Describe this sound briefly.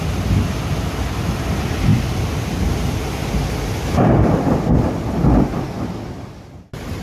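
Torrential thunderstorm rain falling steadily.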